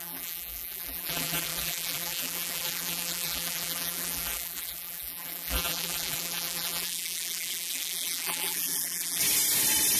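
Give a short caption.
Laser pipe cutting machine cutting steel tube.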